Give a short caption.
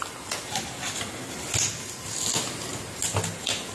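Alligator-clip test leads and a small potentiometer module being handled and clipped onto wires.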